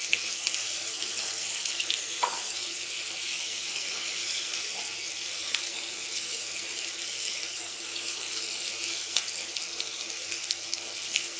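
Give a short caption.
Bitter gourd strips, green chillies and curry leaves sizzling as they shallow-fry in hot oil in a pan, a steady hiss with scattered small crackles.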